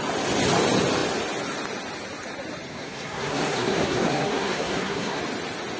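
Sea surf washing onto a beach, swelling and falling back three times.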